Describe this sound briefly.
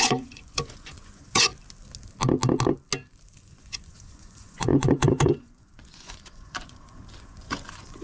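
Cooking sounds: a pot and utensils knocked and stirred, with liquid sounds. Scattered sharp clinks and clatters.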